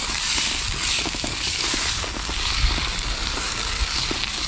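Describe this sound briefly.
Venison loin searing in hot oil in a skillet, a steady loud sizzle with many small crackling pops that swells and eases in waves.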